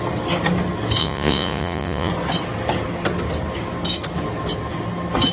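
Hydraulic metal-chip briquetting press running: a steady machine hum with about ten sharp metallic clinks at irregular intervals.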